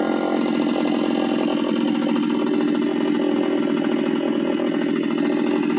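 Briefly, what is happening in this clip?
Two-stroke backpack leaf blower blowing air.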